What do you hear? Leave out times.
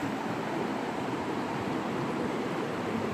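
River water rushing past, a constant, even noise.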